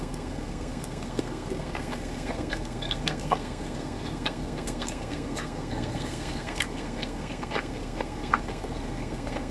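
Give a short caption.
Close-up mouth sounds of a person biting and chewing a seaweed-wrapped rice roll: soft, irregular wet clicks and smacks over a faint steady room hum.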